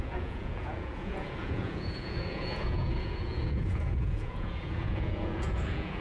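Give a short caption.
Busy city-street traffic noise with buses and cars running on the road beside the sidewalk, plus voices of passersby.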